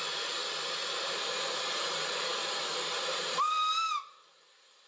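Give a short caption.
Narrow-gauge steam locomotive hissing loud and steady with escaping steam.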